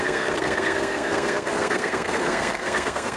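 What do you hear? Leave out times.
Motorcycle engine running at road speed under a heavy rush of wind noise on an onboard camera's microphone, its note rising and falling a few times with the throttle.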